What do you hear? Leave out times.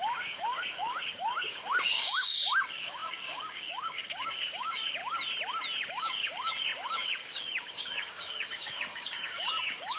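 A pair of black-capped donacobius in their duetting display.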